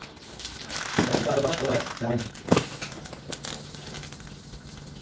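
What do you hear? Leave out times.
Aerosol spray can hissing as paint is sprayed onto a bicycle frame.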